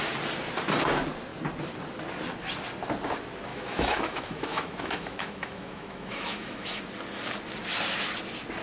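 Rustling and handling of clothes as a wool coat is unbuttoned and taken off and a tie is pulled loose, with a thump about half a second in and a few sharp clicks in the middle.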